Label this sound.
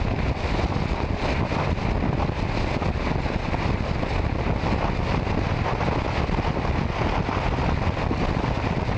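motorcycle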